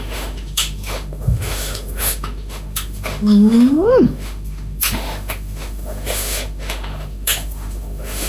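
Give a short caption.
Close chewing and biting of spicy papaya salad and raw vegetables: a run of wet crunches and mouth clicks.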